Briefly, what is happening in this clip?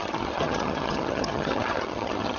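Mountain bike rolling downhill on a trail, its tyres running over rough ground with wind rushing on the microphone.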